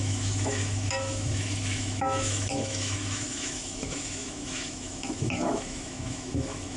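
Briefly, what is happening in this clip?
Noodles, egg and meat sizzling in a wok as they are stir-fried and tossed with wooden chopsticks. Now and then there is a sharp knock of the chopsticks against the pan.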